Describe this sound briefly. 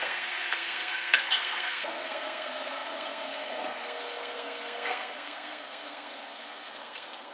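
Beef and celery sizzling in hot oil in a pot while a wooden spatula stirs them, with a few knocks of the spatula.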